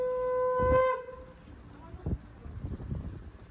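A conch shell (shankha) blown in one long steady note that rises slightly and cuts off about a second in, followed by a few soft knocks.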